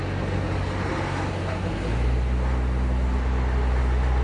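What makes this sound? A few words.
truck engine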